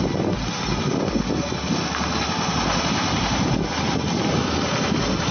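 John Deere LX175 riding lawn mower's engine running steadily while the mower drives along.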